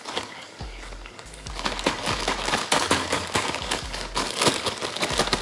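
Plastic zip-top bag crinkling as it is handled and shaken to coat cheese sticks in flour, a dense crackle that grows busier and louder from about one and a half seconds in.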